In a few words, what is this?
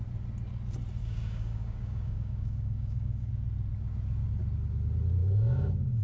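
vehicle engine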